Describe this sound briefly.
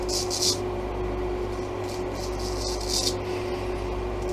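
Straight razor scraping through week-old stubble on the neck in several short strokes, over a steady hum.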